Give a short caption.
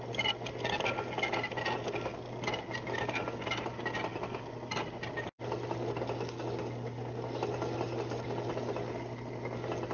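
Metal lathe turning a metal ring, the tool cutting it: a steady motor hum under the rough cutting noise.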